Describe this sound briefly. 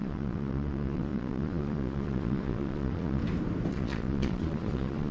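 Steady low background rumble.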